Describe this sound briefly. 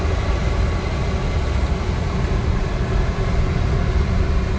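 Steady low rumble of a car's engine and tyres heard from inside the cabin while driving.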